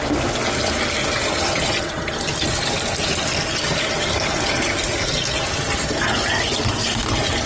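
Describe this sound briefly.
Cool tap water running steadily into a stainless steel kitchen sink holding skinned catfish.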